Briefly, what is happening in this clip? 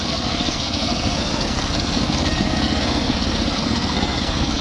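Engine-driven homemade circular saw bench running steadily, its blade ripping lengthwise through an acacia log.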